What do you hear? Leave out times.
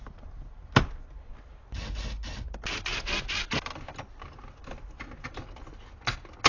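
Plastic dash trim panels of a Ford Super Duty truck being fitted and pressed back into place: scattered sharp clicks and knocks as the clips snap home, with handling rustle.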